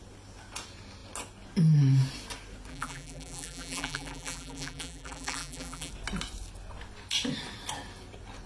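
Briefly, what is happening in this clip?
Close-miked chewing and wet mouth smacks of a person eating a seafood boil by hand, with scattered small clicks and smacks throughout.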